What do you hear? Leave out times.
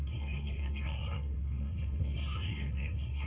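Nissan Patrol Y62's V8 and drivetrain droning inside the cabin while driving, a steady low hum.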